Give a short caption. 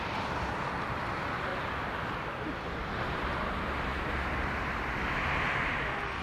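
Boeing 737-800's CFM56-7B jet engines running at idle as the airliner taxis onto the runway and holds in position: a steady jet rumble with a low hum.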